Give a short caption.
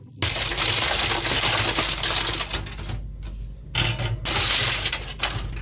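Aluminium foil crinkling and rustling as it is unwrapped by hand.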